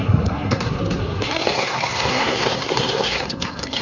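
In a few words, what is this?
water splashing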